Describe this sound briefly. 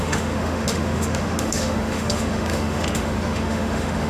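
Close-miked chewing and mouth sounds of people eating, with scattered small clicks and smacks over a steady low hum.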